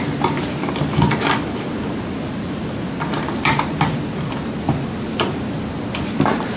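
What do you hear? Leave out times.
Irregular metallic clicks and knocks of pliers working against the gear housing and fittings of a Sunbeam Mixmaster Model 12 stand mixer as a very tight part is wrestled loose.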